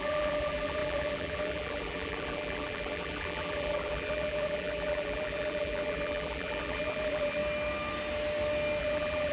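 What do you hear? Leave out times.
PRINZ CUTSTAR 11 kW timber-pack trimming station's cutting unit running through its cutting cycle: a loud, steady machine noise with a steady high whine, starting abruptly at the outset.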